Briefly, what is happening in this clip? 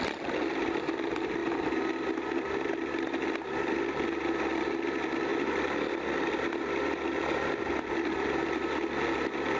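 An FPV quadcopter's electric motors whining, the pitch rising and falling with the throttle.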